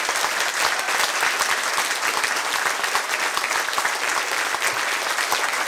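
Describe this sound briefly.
A large seated audience applauding, a steady dense clapping that holds its level throughout.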